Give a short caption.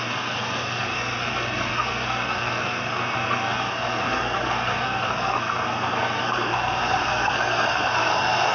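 Electric hand mixer running steadily, its motor humming as the beaters churn a thick mash of ripe bananas into a smooth pulp.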